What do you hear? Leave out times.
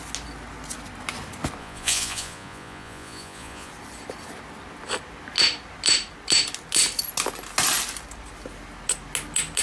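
A hammerstone worked quickly against the edge of a black obsidian blade.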